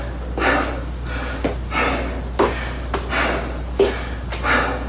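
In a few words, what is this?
breathing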